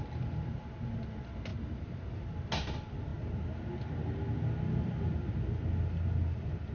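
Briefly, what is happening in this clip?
Steady low engine and road rumble heard from inside a moving coach bus, with a faint steady hum.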